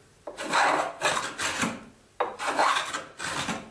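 A Japanese hand plane pulled twice along the edge of a rough-sawn walnut board, each stroke a scraping, rasping cut that lasts a little over a second. The blade is just starting to take shavings off the uneven sawn surface.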